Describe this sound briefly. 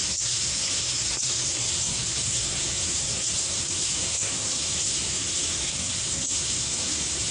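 Outdoor ambience.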